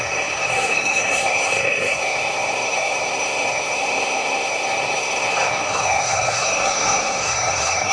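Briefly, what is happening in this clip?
Hydraulic pump of an RC4WD 1/12-scale Earth Digger 4200XL excavator whining steadily while the arm and bucket dig.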